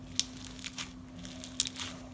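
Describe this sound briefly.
Homemade slime with toothpaste mixed in being kneaded and pulled apart by hand, giving faint, irregular sticky clicks and snaps.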